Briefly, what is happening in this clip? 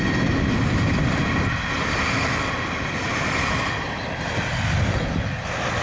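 Freight train of hopper cars rolling past on the tracks.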